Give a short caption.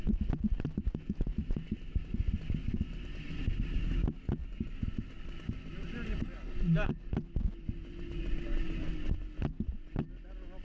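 Small motorcycle riding over a rough dirt and brick lane: a low engine hum under a steady rumble, broken by many irregular knocks and rattles from the bumps.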